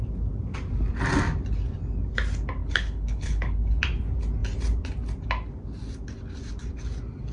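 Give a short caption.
A hand scraping tool drawn up the outside wall of a soft clay cup, giving faint, irregular scraping strokes as it smooths the rough coil-built surface.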